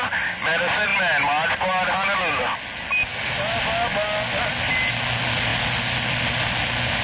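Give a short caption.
Radio receiver audio on the 27 MHz CB band: steady static hiss with weak, garbled voices of distant stations wavering under it, too distorted to make out.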